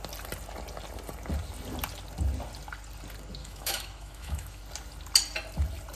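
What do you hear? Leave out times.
A creamy chicken and pasta sauce sizzling in a non-stick pan.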